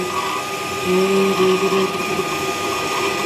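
FDM 3D printer running a print: its stepper motors whine in pitched tones that start, stop and change pitch as the print head moves, over a steady high hum.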